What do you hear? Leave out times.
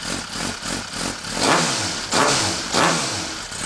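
2017 Suzuki GSX-R1000's inline-four engine running through a full Lextek aftermarket exhaust (headers, link pipe and slip-on muffler), with a deep, throaty sound. It idles and is blipped on the throttle.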